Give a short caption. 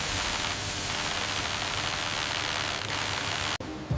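Power tool cutting into metal and throwing sparks.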